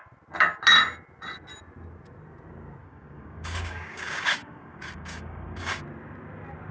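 A cluster of sharp metal knocks and clinks, with a few more about three and a half to five and a half seconds in, as a steel truck-leaf-spring blade blank is handled in a bench vise. A steady low hum and some scraping run beneath.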